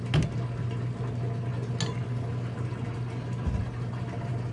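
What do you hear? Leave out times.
Steady low mechanical hum, with scattered light clicks and taps from a hand working at the body and wiring of an unbolted boiler circulating pump.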